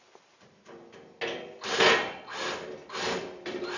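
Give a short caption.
Louvred sheet-metal front panel of a propane unit heater scraping and rubbing as it is unbolted and worked loose by hand, in several bursts.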